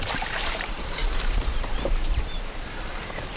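Scattered light knocks and clicks of a landing net and fishing gear being handled on a bass boat's deck, a sharper knock at the very start, over a low rumble of wind on the microphone.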